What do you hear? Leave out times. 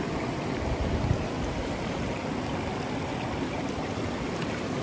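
River water flowing, a steady even rush.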